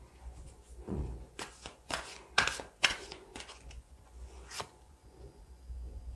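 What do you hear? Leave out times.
Deck of oracle cards being shuffled by hand: a quiet run of irregular card flicks and swishes.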